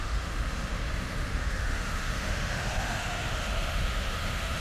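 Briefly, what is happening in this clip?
A distant aircraft passing overhead.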